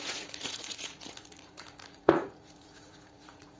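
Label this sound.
plastic bag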